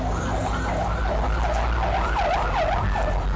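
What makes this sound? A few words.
siren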